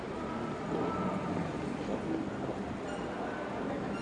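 Steady city street noise, a continuous rumble and hum with no single clear event.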